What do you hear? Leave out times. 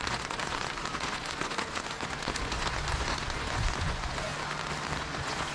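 Steady rain falling, a dense even hiss of fine drops.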